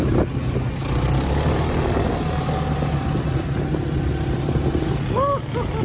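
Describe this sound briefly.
Quad bike engines running steadily as the ATVs ride along a dirt road.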